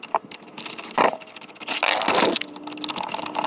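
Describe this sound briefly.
Metal clinks and knocks as a lawn tractor's electric starter motor is taken apart by hand: a scatter of sharp clicks and clacks of metal parts.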